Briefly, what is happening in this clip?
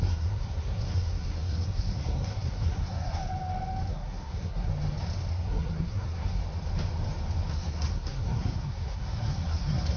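Inside a moving metre-gauge tram: the steady low rumble of the car's wheels and running gear on the rails, with no pauses.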